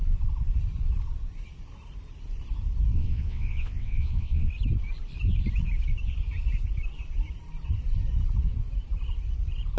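Wind gusting against the microphone, with a rapid run of high chirping animal calls coming in about a third of the way through and carrying on.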